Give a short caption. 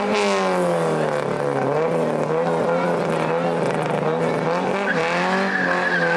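Car engine held at high revs, wavering up and down, as the rear tyres spin and smoke in a burnout at the drag-race start line.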